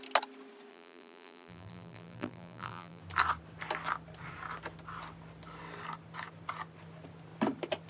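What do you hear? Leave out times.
Long hair being handled and styled with a flat iron.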